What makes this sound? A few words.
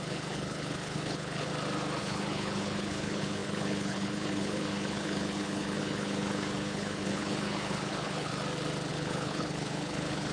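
lawnmower engine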